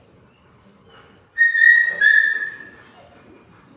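A dog whining: two high, steady whines in quick succession about one and a half seconds in, the second falling slightly in pitch.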